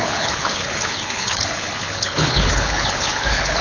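Steady hiss of rain falling outdoors, with small birds chirping repeatedly and faint bleating from livestock. A low rumble comes in about halfway through.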